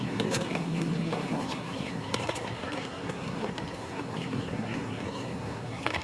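Young Labrador retriever puppies eating dry kibble from a shared tray: soft, scattered crunching and clicking of the food.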